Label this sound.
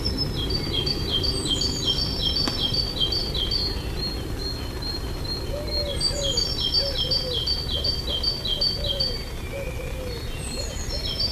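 bird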